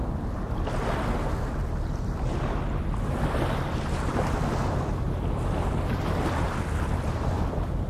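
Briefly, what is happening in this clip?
Steady wind and water noise that swells and fades irregularly, over a constant low rumble.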